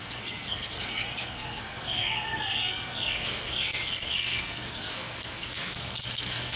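Dog rolling and squirming on its back in grass, with rustling and a short cluster of sharp clicks about two-thirds of the way in. A bird chirps a quick series of short falling notes around the middle.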